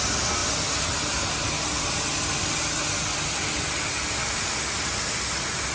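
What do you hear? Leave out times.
Plastic film pelletizing line running: steady, even machine noise from its motors and extruder drive, with a constant hiss and a faint hum.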